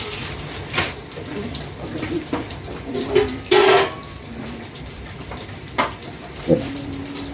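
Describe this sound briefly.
Ripe avocado skin being peeled off the flesh by hand.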